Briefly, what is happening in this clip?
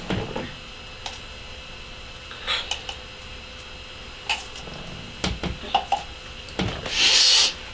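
A young woman's fake crying: a few faint rustles.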